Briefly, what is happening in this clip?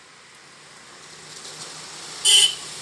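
A motor vehicle approaching, its noise growing steadily louder.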